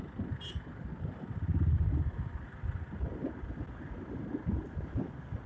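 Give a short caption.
Riding a motorcycle through light traffic.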